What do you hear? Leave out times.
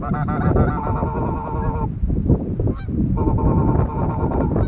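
Goose calls blown by hunters: runs of rapid clucks and honks, broken by short pauses.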